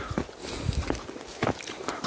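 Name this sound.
footsteps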